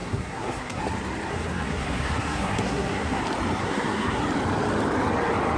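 Road traffic: a vehicle's tyre and road noise building up steadily as it approaches, with a few light footsteps near the start.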